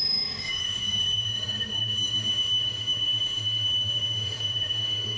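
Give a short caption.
Double-stack intermodal well cars rolling slowly through a sharp curve, their wheel flanges squealing against the rail in long steady high tones over a low rumble of wheels and trucks.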